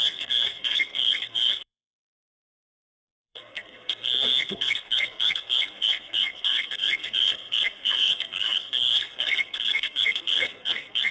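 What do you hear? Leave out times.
Frogs at a waterhole calling in fast, repeated pulses, many calls overlapping.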